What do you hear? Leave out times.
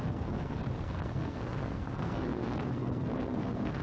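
ZLL SG906 Max 2 quadcopter's propellers and motors running in flight, with heavy wind buffeting on the microphone.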